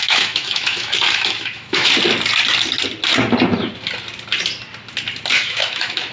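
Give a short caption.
Clear plastic shrink wrap crinkling and tearing as it is cut and peeled off a non-stick saucepan and its glass lid, with scattered light clicks and taps of the pan being handled.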